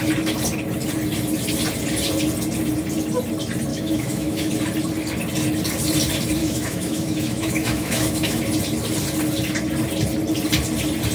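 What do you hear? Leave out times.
Handheld shower running steadily, water pouring over hair and splashing into a bathtub, with a faint low hum underneath.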